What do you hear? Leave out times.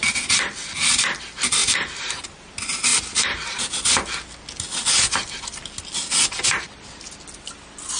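Kitchen prep sounds: scattered knocks and clinks of utensils and dishes.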